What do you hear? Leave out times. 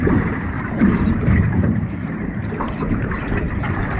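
Water sloshing and trickling against a small boat, with many irregular small splashes and knocks.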